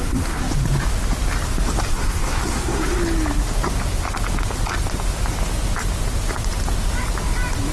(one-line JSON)
{"title": "Shetland Islands, UK - Sheep grazing on Sumburgh Head, accompanied by seabirds and tourists", "date": "2013-07-31 20:30:00", "description": "Sumburgh Head is very popular with walkers, as you can quite easily see Puffins around there, and occasionally Whales are spotted from the viewpoints around the cliffs. It is an extraordinarily beautiful place, bordered on all sides with steep rock edifices, and on the grassland all around the car park, sheep are grazing. I am not sure that these sheep are actually grown for wool; they looked like meaty little Suffolk sheep rather than Shetland sheep grown for wool, but as is often the case in Shetland where you are never more than 3 miles from the coastline, there is a wonderful mix of grazing and pastoral sounds with maritime and seaside sounds. At this moment, a lamb was quite insistently baa-ing, very close to me on the path. As I stood very still, listening and recording with my trusty EDIROL R-09, a family passed me on the path, and several birds (I think perhaps even some oyster catchers?) flew by overhead.", "latitude": "59.86", "longitude": "-1.27", "altitude": "16", "timezone": "Europe/London"}